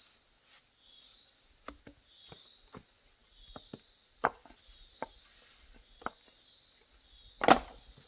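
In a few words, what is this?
hammer and chisel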